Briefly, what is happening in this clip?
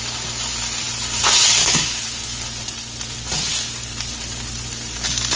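Chicken tenders sizzling in hot oil in a stainless steel skillet as metal tongs lift them out, with sharp clicks of the tongs against the pan.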